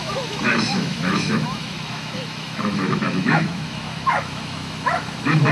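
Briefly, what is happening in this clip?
Border collie barking in short bursts at irregular intervals, with people talking.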